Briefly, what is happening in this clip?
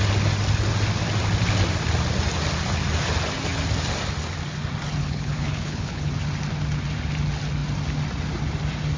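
Dancing water fountain: vertical jets shooting up and falling back to splash into the pool, a steady rush of water. Under it runs a low hum that steps up and down in pitch a few times.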